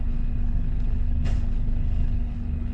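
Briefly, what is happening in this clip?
London bus running along the road: a steady drivetrain drone over low road rumble, with scattered rattles and knocks from the body.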